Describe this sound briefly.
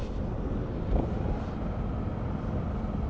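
Road and engine noise inside a moving Toyota Crown's cabin.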